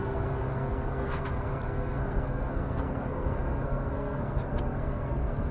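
A boat engine running steadily, a constant low hum.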